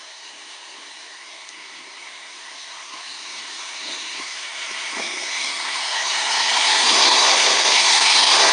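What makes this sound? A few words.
electric train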